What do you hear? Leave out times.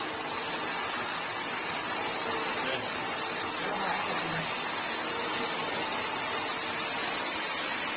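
Toroidal coil winding machine running steadily, its wire-carrying ring turning through a toroidal core, giving an even, unchanging rushing whir.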